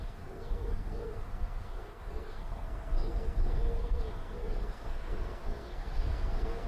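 A pigeon cooing: short, low notes repeated in phrases of several coos. Underneath is a steady low rumble, with faint chirps of small birds.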